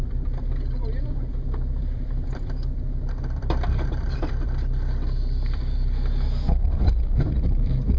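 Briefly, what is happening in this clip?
Jeep Cherokee XJ engine running at low speed while crawling over a rocky trail, with scattered knocks from the rocks under the vehicle.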